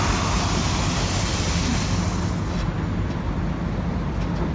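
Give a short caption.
Class 399 tram-train standing at the platform.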